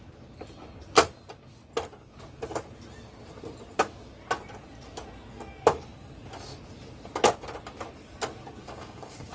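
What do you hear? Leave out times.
Irregular sharp clicks and knocks, about a dozen, from the frame of a 32-inch LED TV panel being handled and unclipped by gloved hands.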